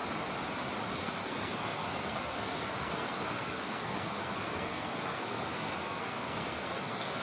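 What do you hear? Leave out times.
Steady rushing of flowing stream water, with a few faint high chirps here and there.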